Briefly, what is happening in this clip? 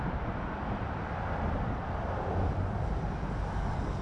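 Steady rush of wind and road noise from a vehicle driving on a busy urban expressway, picked up by a camera on its roof, with the sound of surrounding traffic.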